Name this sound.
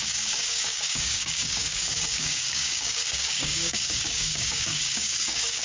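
frying chicken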